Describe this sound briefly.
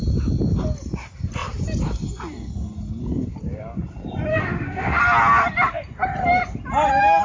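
Dogs barking and yipping over and over in short, pitched calls.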